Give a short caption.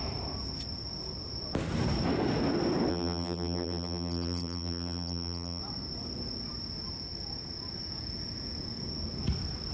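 Aerial fireworks shells bursting.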